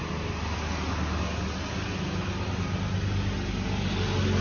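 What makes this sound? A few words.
motor vehicle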